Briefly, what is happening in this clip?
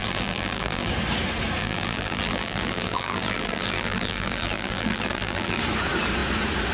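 Rural outdoor ambience: high-pitched insect chirping in an even pulse.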